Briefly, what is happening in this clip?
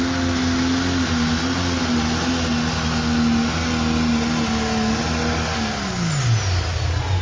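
Pro Stock pulling tractor's turbocharged diesel engine held at full throttle under load.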